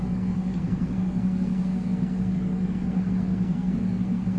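Steady low mechanical hum with one constant tone: a room's heating or air-conditioning system running.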